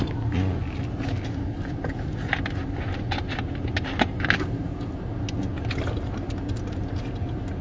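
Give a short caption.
Steady low hum inside a car's cabin, with scattered light clicks and taps from a hand-held phone being handled.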